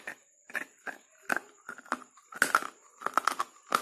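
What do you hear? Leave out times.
Slate pencil being bitten and chewed.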